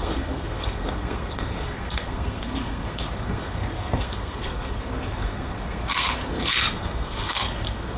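People eating rice and curry by hand: close chewing with small wet mouth clicks, and three louder sharp smacks or crunches between about six and seven and a half seconds in.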